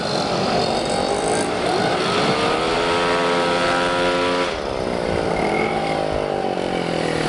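Race-tuned 115 cc automatic scooter engines running hard around a short circuit. The pitch climbs to a high, steady whine for a second or so, then falls away over the last few seconds as a bike goes by.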